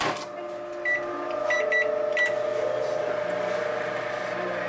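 Microwave oven door shut with a clunk, then four keypad beeps, and the microwave starts running with a steady hum as it heats chocolate to melt it.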